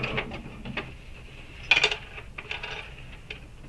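Sewing machine running a basting stitch in a fast, steady rhythm that stops about half a second in. Scattered light clicks and taps follow as the fabric is handled at the machine; the loudest comes about two seconds in.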